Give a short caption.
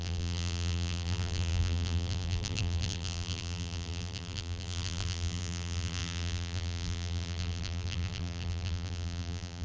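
A whole slinger fish sizzles on a braai grid over hot coals as basting is brushed onto it. Small crackles come from the coals, and a steady low rumble runs underneath.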